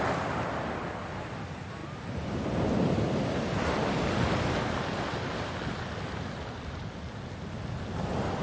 Field recording of waves breaking on Felixstowe Beach in Suffolk, England. Recorded using a stereo microphone and Zoom H4 recorder close to the water to try and capture the spray from the waves. Wind shield was used but a little bit of wind exists on the recording with a HPF used to minimise rumble. This recording has some distant chatter and children playing on beach.